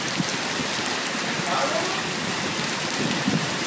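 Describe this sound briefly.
Heavy rain pouring down onto wet, flooding pavement: a steady hiss with a few sharp drop ticks now and then.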